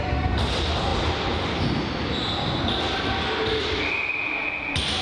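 Box lacrosse play on an arena floor: a hard rubber ball bouncing and thudding, sticks and running feet, with players' voices, in the echo of a large hall.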